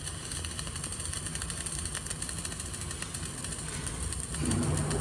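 CO2 MIG welding arc crackling steadily, with a dense run of fine clicks, as the final cap layer of a vertical-up weld is run on steel plate at 27 V and a wire-feed setting of 170 A.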